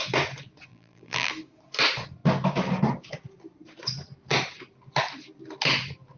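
Trading-card packaging and cards being handled on a counter: about a dozen irregular sharp clicks and snaps, with a short rustle a little over two seconds in.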